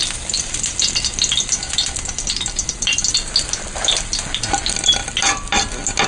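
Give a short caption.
Hot cooking oil sizzling and crackling steadily in a frying pan, from deep-frying eggplant fritters.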